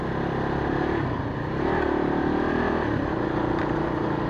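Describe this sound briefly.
1996 Kawasaki KLR250's single-cylinder four-stroke engine, being ridden along a dirt trail.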